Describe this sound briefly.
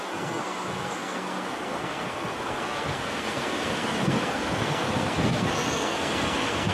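Road traffic: cars and a pickup truck driving off and over the crossing.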